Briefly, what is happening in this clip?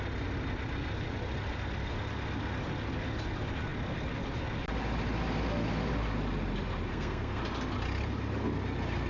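Diesel tractor engines running: first a Valmet tractor heard close up as it pulls a fertiliser spreader.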